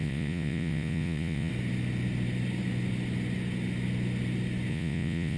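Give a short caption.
Small light aircraft's piston engine and propeller heard inside the cabin in cruise: a steady, unchanging drone with an even hiss over it.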